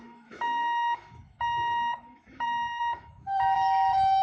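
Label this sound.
level crossing alarm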